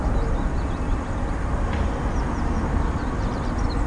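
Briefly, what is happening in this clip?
Outdoor ambience: a steady low rumble with scattered bird chirps.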